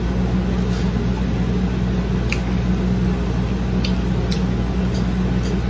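Soft chewing and wet squishing of a burger being eaten, with a few faint clicks, over a steady low hum.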